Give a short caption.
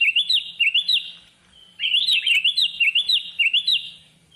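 Sooty-headed bulbul (kutilang) singing.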